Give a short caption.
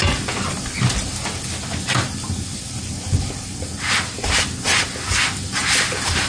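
Metal tongs clicking and scraping against a skillet as a roti is shifted and turned, a scattering of separate clicks, over a faint sizzle of the flatbread frying in a little oil.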